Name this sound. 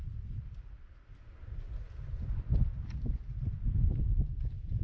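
wind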